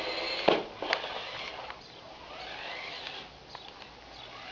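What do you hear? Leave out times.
Electric motor and plastic gearbox of a Nikko Lazer 3 radio-control car whining steadily, the pitch wavering slightly as it drives.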